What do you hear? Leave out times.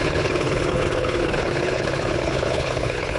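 Moped engine running while riding in city traffic, its note rising and falling as the throttle is opened and closed.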